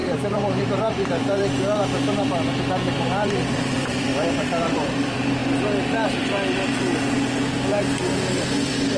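Men's voices talking throughout, over a steady low mechanical hum.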